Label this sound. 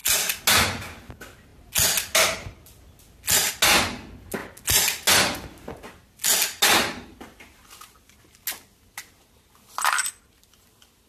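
gas revolver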